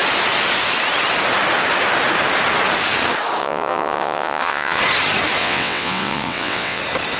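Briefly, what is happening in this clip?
A steady rushing hiss.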